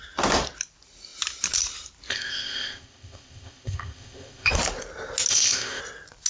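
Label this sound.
ratchet wrench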